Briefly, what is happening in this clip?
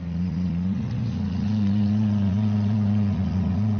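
Small electric RC car's motor and gears whining, the pitch sweeping up and falling back again and again as the throttle is worked.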